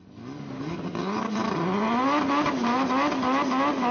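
Turbocharged Honda B-series four-cylinder in an EK Civic hatchback revving high during a burnout, its tyres spinning. The sound fades in, the engine pitch climbs over the first two seconds, then holds high with a fast wavering.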